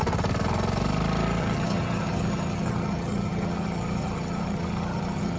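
Single-cylinder Yanmar diesel engine catching and picking up speed over about two seconds, then running steadily. The level drops suddenly near the end.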